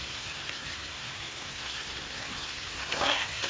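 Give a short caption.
Frog meat and green beans sizzling in a wok on a portable gas stove, with the spatula clattering against the pan in quick strokes.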